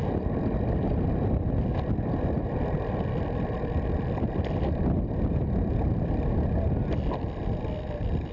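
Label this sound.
wind noise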